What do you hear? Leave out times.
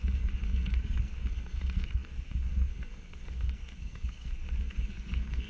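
Mountain bike ridden down a rough dirt trail, heard from a camera mounted on the rider: wind buffeting the microphone as a steady low rumble, with the rattle and clatter of the bike over bumps.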